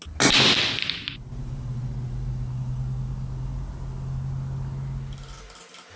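A loud hiss lasting about a second, starting about half a second in, followed by a steady low hum that stops near the end.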